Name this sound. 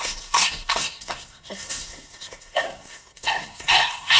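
dog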